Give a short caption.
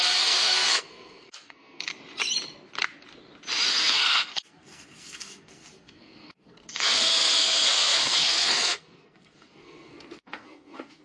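A handheld power tool running in four bursts on a steel bracket clamped in a bench vise, each burst a steady whine that starts and stops abruptly.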